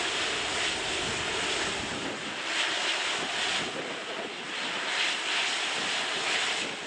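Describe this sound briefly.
Airbus A330-243F freighter's Rolls-Royce Trent 700 jet engines running at taxi power: a steady, loud jet whine and rush.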